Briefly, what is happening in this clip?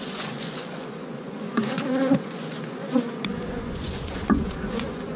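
Honey bees buzzing around their hives, stirred up and defensive after their hives were moved.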